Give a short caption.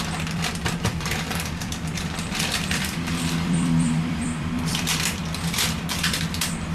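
Crinkling of a plastic flour packet and clattering of kitchen handling at a counter.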